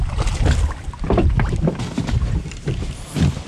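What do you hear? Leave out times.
Wind rumble on a chest-mounted camera's microphone, with scattered, irregular knocks and clicks of a person moving about on a bass boat deck.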